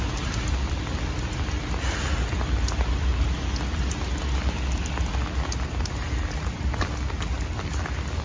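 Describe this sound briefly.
Steady light rain with many small scattered drop ticks over a low steady rumble.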